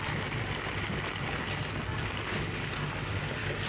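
Plastic instant-noodle packets rustling and crinkling lightly in the hand as they are taken off a shelf, in short scattered crackles over a low steady background hum.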